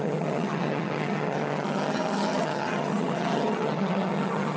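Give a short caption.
A pack of Pure Stock race cars running laps on a short oval, several engines overlapping, their pitch rising and falling as the cars accelerate off the turns and lift into them.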